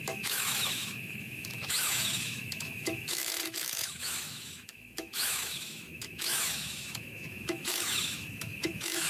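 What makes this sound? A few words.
impact wrench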